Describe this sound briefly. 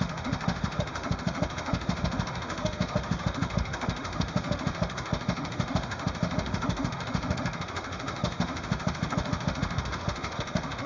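Antique Eagle 16 hp engine running steadily: a continuous rapid mechanical beat with regularly recurring sharper firing peaks.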